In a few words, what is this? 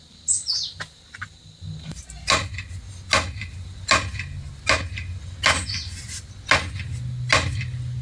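knocking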